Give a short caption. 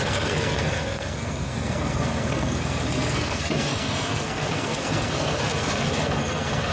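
New Holland 4010 tractor's diesel engine idling.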